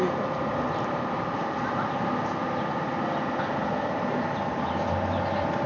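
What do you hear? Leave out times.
Town street ambience.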